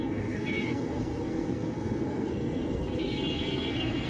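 Busy street noise: a steady low rumble of traffic and voices, with short high-pitched beeps, the longest about three seconds in.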